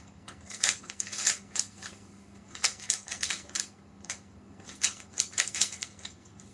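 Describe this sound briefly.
Plastic 3x3 Rubik's Cube being turned fast by hand during a solve.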